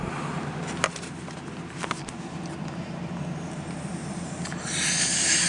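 Steady low hum of a car idling, heard from inside the cabin, with a few light clicks. About five seconds in comes a breathy hiss lasting about a second.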